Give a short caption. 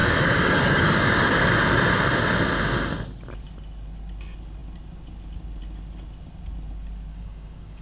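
Kovea TKL-N894 butane gas lantern's burner hissing steadily. It gets louder in two steps as the valve is turned up.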